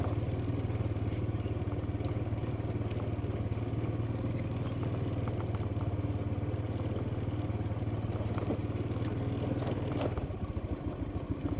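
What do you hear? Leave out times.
Small motor scooter engine running steadily while riding over a rough stone track.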